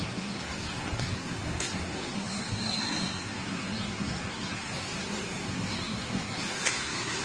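Steady background noise with a low hum, a few faint high chirps scattered through it, and one sharp click about six and a half seconds in.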